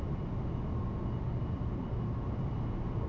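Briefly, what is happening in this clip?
Steady running noise heard inside a moving electric local train: a low rumble of wheels on rails with a faint, steady whine above it.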